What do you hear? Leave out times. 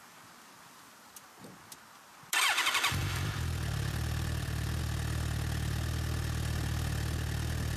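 Suzuki GSX-R1000 inline-four engine breathing through its stock twin mufflers.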